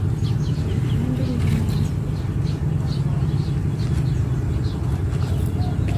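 Small birds chirping over a steady low rumble.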